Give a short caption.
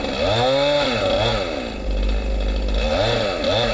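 A small engine revving up and down over and over, each rev a short rise and fall in pitch.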